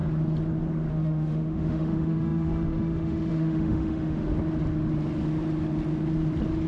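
Tour motorboat's engine running at a steady speed, a constant low hum, over the rush of wind and water.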